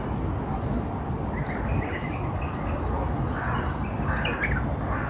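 Small songbirds chirping faintly, with scattered short high notes and, about halfway through, a quick run of alternating high and slightly lower notes, over a steady low background rumble.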